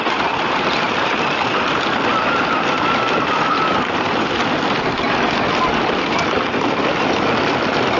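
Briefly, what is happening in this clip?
Kids' battery-powered ride-on John Deere toy tractor driving over gravel while towing a small trailer.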